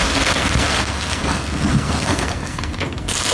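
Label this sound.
bubble wrap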